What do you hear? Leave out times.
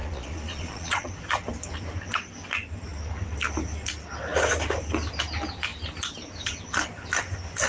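Close-miked eating sounds: fingers squishing and mixing rice and curry on a plate.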